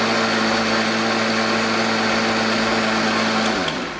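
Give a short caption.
Ninja countertop blender's motor running at full speed, a steady whine.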